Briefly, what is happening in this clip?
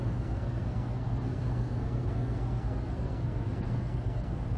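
Chao Phraya Express river boat's diesel engine running steadily at cruising speed, a constant low drone, with the wash of water churning along the hull and wake.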